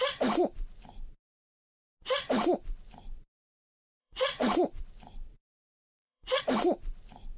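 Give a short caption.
A baby sneezing.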